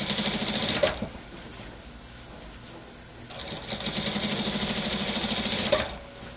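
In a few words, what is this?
sewing machine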